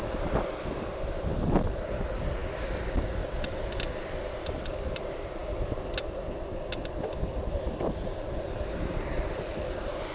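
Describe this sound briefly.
Strong wind buffeting the microphone of a camera mounted on a moving bicycle, a constant low rumble with a steady hum underneath.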